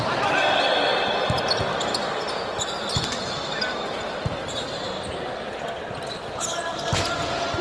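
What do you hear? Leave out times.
Indoor volleyball play.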